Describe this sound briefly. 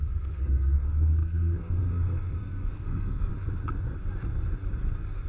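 Small motor scooter's engine running at riding speed, with heavy wind rush on the microphone.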